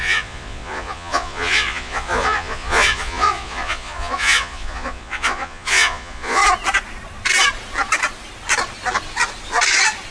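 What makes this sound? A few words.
waterfowl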